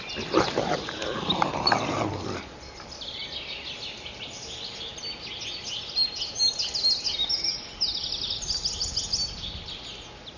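Grey wolves growling in rough play for the first couple of seconds, then a quieter stretch of faint, high-pitched chirping.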